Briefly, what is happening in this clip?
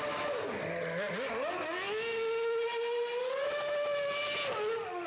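Red Bull RB8 Formula One car's naturally aspirated V8 engine held at high revs while spinning doughnuts, with the rear tyres scrubbing and squealing. The pitch dips and rises early on, climbs and holds high.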